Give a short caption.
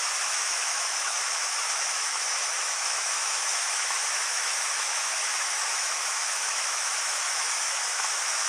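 Mountain river rapids rushing over boulders: a steady, unbroken rush of water.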